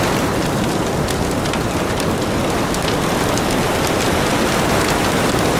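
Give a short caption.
Sea waves washing onto a pebble beach.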